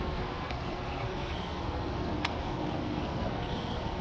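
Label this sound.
outdoor ambience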